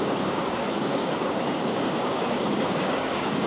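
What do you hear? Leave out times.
The KA Argo Wilis passenger train passing over a level crossing close by, a loud steady rush of wheels on rail.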